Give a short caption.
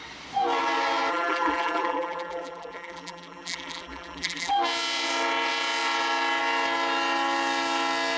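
Diesel locomotive air horn sounding: a short blast.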